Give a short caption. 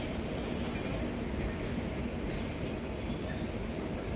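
Indian Railways LHB passenger coaches of an express train rolling past steadily as it pulls out, with a continuous rumble of wheels on rail.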